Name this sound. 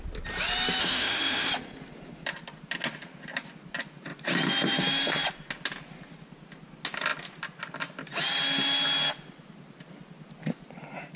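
cordless drill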